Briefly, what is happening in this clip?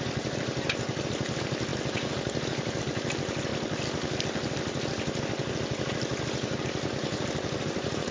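Water gushing and splashing through a net into a bamboo basket of small fish, over the steady hum and fast throb of a water pump's engine.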